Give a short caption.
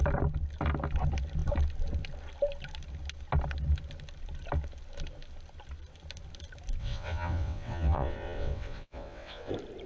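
Underwater sound picked up by an action camera in its waterproof housing: a low churning rumble of moving water, broken by irregular knocks and clicks.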